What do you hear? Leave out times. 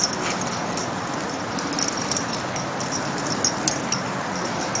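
Light, irregular metallic jingling from a small dog's collar tags as it runs and pounces across the grass.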